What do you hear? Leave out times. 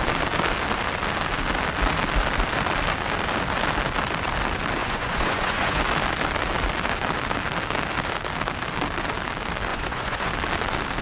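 Steady monsoon rain falling, an even hiss of many drops.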